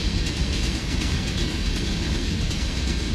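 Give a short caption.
Freight train rolling past, a steady rumble of the cars' wheels on the rails.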